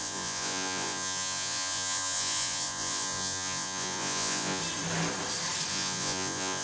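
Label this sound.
dog-wash machine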